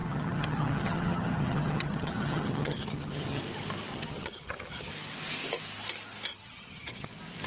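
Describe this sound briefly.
Pork and vegetables sizzling in a hot steel wok over a gas burner, with a metal ladle clanking and scraping against the wok as it stirs.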